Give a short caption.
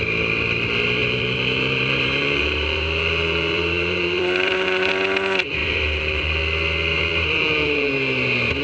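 Single-cylinder four-stroke engine of a YCF 125cc pit bike, heard onboard at track pace: its pitch climbs under throttle and drops at each gear change and on braking, over and over.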